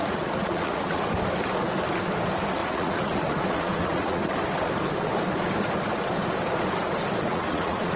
Soundscapes > Nature
River layers 03
Layers of river and waterfall sounds at the Loup of Fintry. Recorded in ORTF using Line audio CM4's.
casade, field-recording, nature, river, water, waterfall